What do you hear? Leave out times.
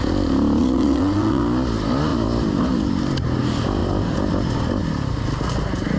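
Off-road dirt bike engine being ridden hard, its revs rising and falling over and over as the rider works the throttle and gears.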